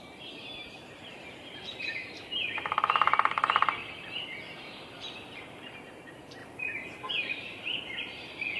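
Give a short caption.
Downy woodpecker drumming.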